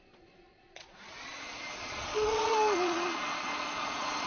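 Hair dryer switched on with a click about a second in; its blowing rises over about a second and then runs steadily, used to heat a vinyl skin.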